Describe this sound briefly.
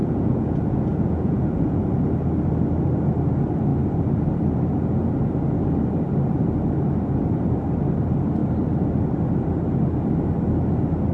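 Steady, unbroken cabin noise of a Boeing 737 jet airliner in flight: engine and rushing air heard through the fuselage by a window seat, a low, even drone with no changes.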